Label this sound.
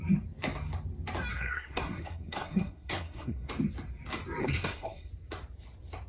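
cat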